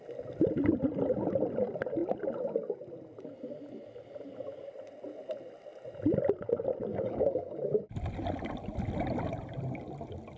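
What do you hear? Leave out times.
Scuba regulator breathing recorded underwater.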